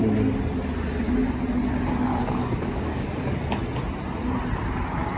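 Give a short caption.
Cars driving past on a town street: steady traffic noise.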